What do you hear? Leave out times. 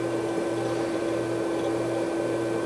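Steady whir and hum of a running desktop computer, an Amiga 4000 loading software.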